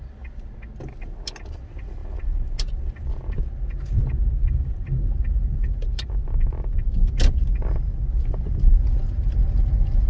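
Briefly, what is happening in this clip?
Inside a car moving slowly through town.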